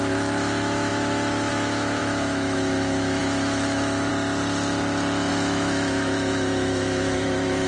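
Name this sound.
truck engine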